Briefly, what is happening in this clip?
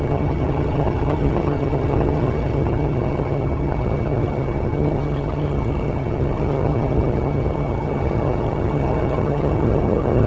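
Airbus EC135 twin-turbine helicopter heard from inside the cockpit, running steadily as it slows into a hover to land: a dense rotor beat with a constant high-pitched turbine whine above it.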